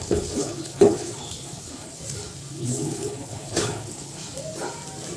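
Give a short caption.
Wooden spatula scraping and tapping irregularly in a nonstick kadai as crumbly spiced moong dal filling is stirred and roasted in oil, with sizzling underneath.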